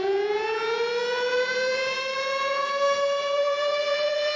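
Civil-defense-style siren wailing, its pitch still creeping up from its wind-up and then holding steady, with many overtones. Near the end a low hum and a few sharp clicks come in.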